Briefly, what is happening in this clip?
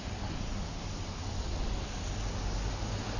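City road traffic with tyres hissing on wet pavement.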